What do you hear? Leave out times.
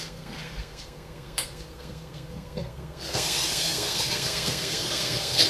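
A few light knocks and clicks.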